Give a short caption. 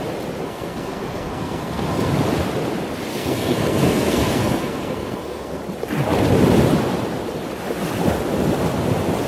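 Ocean waves breaking and rushing in surf close to the water's surface, with wind buffeting the microphone. The level swells and ebbs with the waves.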